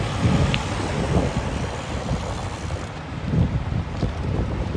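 Wind buffeting the microphone over the low rumble of dump trucks and a wheel loader running close by.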